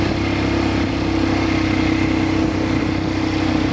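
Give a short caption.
ATV engine running at a steady cruising pace, a constant drone with no big revs.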